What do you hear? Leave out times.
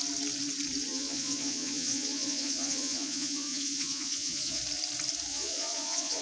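Cubes of tofu deep-frying in hot oil in a wok, a steady hissing sizzle, with a steady low hum underneath.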